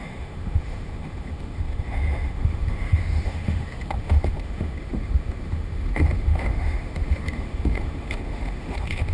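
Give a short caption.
Water sloshing and splashing against a plastic kayak hull, with clatter and knocks as scuba gear is handled on the deck.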